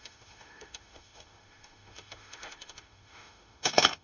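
Socket ratchet with a long extension clicking in short runs as it works a large, stubborn bolt on the underside of the van, then a loud, sharp metallic clatter near the end.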